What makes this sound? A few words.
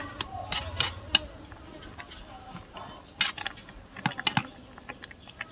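spoon stirring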